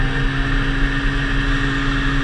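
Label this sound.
snowmobile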